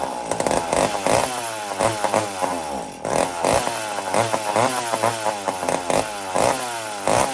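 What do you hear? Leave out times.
Old McCulloch chainsaw's two-stroke engine running unevenly.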